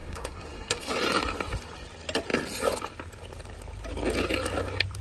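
Mutton frying in a clay karahi, stirred with a metal ladle just after yogurt is added: sizzling and scraping in several passes, with light clicks of the ladle against the pot.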